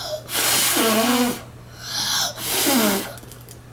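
A young child blowing hard at birthday candles, two breathy puffs of about a second each with a bit of voice in them; the candles stay lit.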